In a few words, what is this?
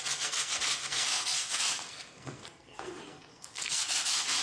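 sandpaper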